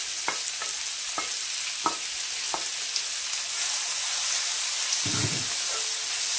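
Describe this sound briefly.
Minced garlic and chopped onion frying in oil in a cast-iron wok.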